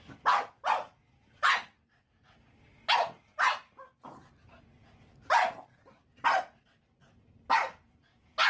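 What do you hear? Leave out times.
A small black-and-white dog barks over and over at a remote-control toy car. The barks are short and sharp, come at irregular intervals and are often in quick pairs.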